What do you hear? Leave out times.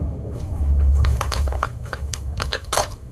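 Handling noise from a Sony WM-EX382 Walkman's plastic casing turned over in gloved hands: rubbing and rustling with a scatter of sharp plastic clicks, as the battery compartment door is shut.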